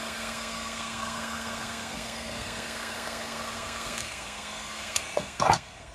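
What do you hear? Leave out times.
Corded heat gun running steadily, a rush of hot air over a low motor hum, heating the crankcase half to loosen the crank bearing.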